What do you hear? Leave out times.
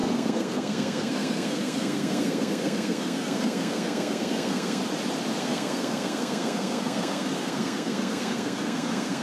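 Sea surf breaking in rows just offshore and washing up a sandy beach: a steady, unbroken rush of water.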